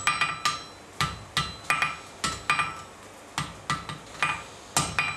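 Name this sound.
hammer and anvil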